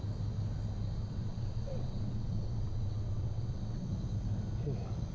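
Steady background chorus of insects with a continuous high-pitched chirring, over a low steady hum.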